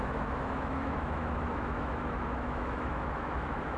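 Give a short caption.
Busy street traffic: a steady wash of vehicles running past with engine hum underneath.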